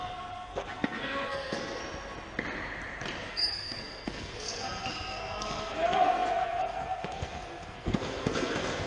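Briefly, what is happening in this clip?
Players shouting to each other during indoor five-a-side football, with several sharp strikes of the ball being kicked and bouncing on the wooden hall floor, all echoing in the large hall.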